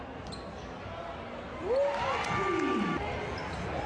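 Basketball dribbled on a hardwood gym floor amid spectator noise. About two seconds in, loud drawn-out shouts from the crowd rise and fall.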